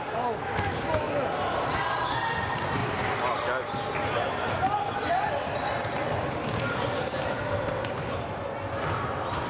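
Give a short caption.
Basketball game sounds in a gym: a ball bouncing on the hardwood court amid a steady hubbub of players' and spectators' voices, echoing in the large hall.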